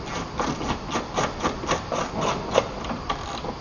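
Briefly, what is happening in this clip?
Socket ratchet wrench with an extension being worked in short strokes.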